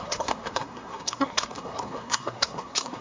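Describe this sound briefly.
Close-miked mouth sounds of eating seafood marinated raw in sauce.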